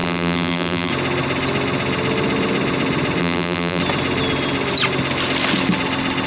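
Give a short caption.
A small motor on a fishing boat running with a steady, even hum.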